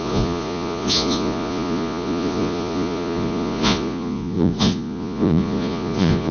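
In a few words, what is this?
air compressor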